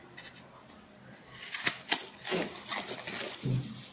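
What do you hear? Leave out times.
Multi-blade kitchen scissors snipping a fringe into a folded sheet of sola wood.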